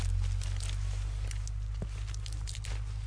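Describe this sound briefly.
Jerusalem artichoke tubers and roots being pulled and broken out of loose soil by gloved hands: scattered snaps, crackles and rustles of roots tearing and soil crumbling, over a low rumble.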